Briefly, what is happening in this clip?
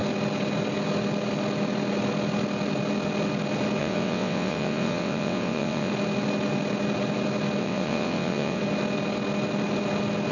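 Light aircraft's piston engine and propeller droning steadily in cruise, heard inside the cabin as a loud, unchanging hum with a strong low tone.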